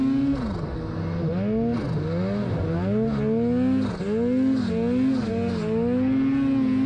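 Turbocharged Arctic Cat M8000 snowmobile's 800 two-stroke engine held at high revs, throttled off about half a second in, then revved up and down about six times in quick succession.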